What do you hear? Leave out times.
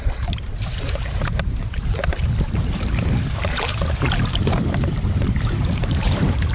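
Steady low rumble of a moving boat, with wind buffeting the microphone and water rushing past the hull.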